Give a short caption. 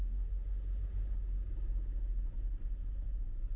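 Low, steady rumble of a campervan's engine and tyres as it drives slowly up a ferry's ribbed loading ramp, heard from inside the cab.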